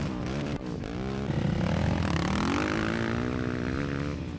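Two quad bike engines revving hard as they pull away from a standing start. The engine note rises and falls several times, climbing highest about halfway through.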